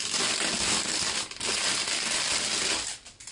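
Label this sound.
plastic bag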